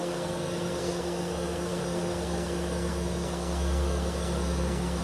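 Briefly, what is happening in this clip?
KURAKI KBT-11WA CNC horizontal boring mill running.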